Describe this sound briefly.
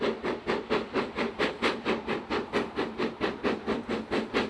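GWR Castle-class four-cylinder 4-6-0 steam locomotive working hard with a train.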